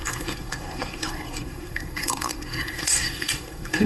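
Close-miked wet mouth and eating sounds with scattered small clicks, a sharp click about three seconds in, and a low thump near the end.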